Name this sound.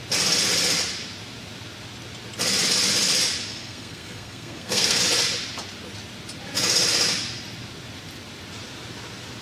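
power wrench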